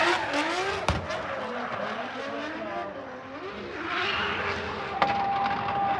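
Drift cars sliding: engines revving up and down with tyres squealing, and a steady high squeal near the end.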